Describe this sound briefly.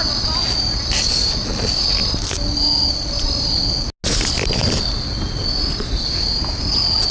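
A steady, shrill chorus of crickets or similar insects, with a few sharp pops from the burning fire.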